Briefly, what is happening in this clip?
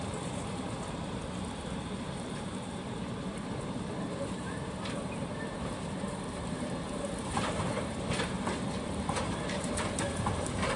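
Historic Konstal tram rolling over the rails, its wheels clattering across rail joints and points.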